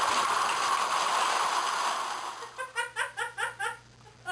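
A tower of about 1,200 small paper Dixie cups collapsing onto carpet: a dense rattling clatter of cups tumbling over each other that tapers away after about two and a half seconds. It is followed by quick short bursts of giggling.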